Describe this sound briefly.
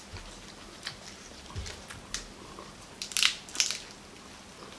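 A man eating raw Agati flowers.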